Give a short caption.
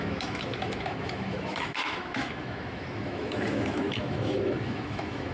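Bare electric stand-fan motor, its blade removed, being plugged in and switched on: a few sharp clicks of the plug and handling over a steady mechanical running noise.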